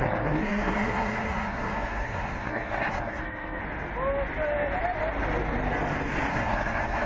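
Steady rush of road traffic from cars passing on the adjacent road, with snatches of people talking over it.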